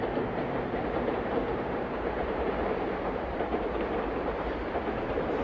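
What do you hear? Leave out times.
JR Freight EF64 1000-series electric locomotive hauling a freight train of flat wagons, its wheels rumbling and clicking along the rails.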